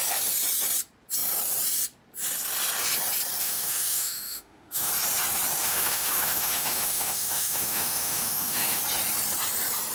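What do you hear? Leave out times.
Canned air duster spraying in four blasts of loud, steady hiss, blowing dust out of the inside of an integrated amplifier.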